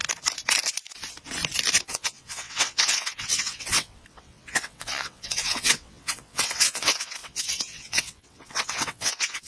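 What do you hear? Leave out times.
Thin clear plastic snack bags crinkling and crackling as they are handled and packed, with irregular sharp clicks and taps from long acrylic nails on the plastic.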